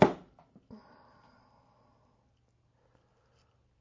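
A loud click of a mains switch being flipped on to power a PTC hot plate, followed about a second later by a brief faint high tone and a faint steady low hum.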